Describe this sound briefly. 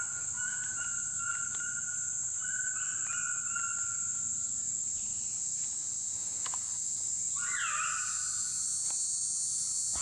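Steady, high-pitched insect chorus, with several runs of short animal calls breaking in over it.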